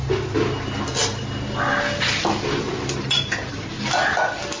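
Mustard and fenugreek seeds crackling in hot groundnut oil in a metal pot: scattered sharp pops and clicks over a steady low hum.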